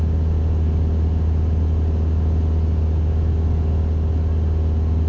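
Cessna 172SP's four-cylinder Lycoming IO-360 engine and propeller running steadily in flight, heard from inside the cabin as a constant low drone.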